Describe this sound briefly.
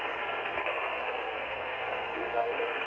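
Icom IC-R30 receiver tuned to an HF aeronautical channel in upper sideband (8918 kHz): steady static hiss with weak, broken radio voice traffic.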